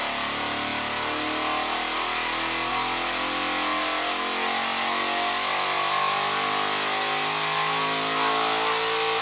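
433-cubic-inch big-block Chevy V8 running hard on an engine dynamometer, steady and loud for about ten seconds, then suddenly cut off. A brief smaller swell of engine sound follows about a second later and fades out.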